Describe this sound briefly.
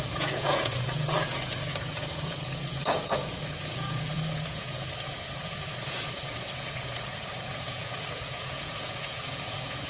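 Pumpkin curry bubbling in an aluminium pressure cooker while a steel ladle stirs it, scraping and clinking against the pot.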